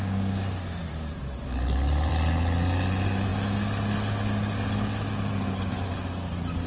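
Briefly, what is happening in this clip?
Caterpillar D6R XL bulldozer's diesel engine running hard.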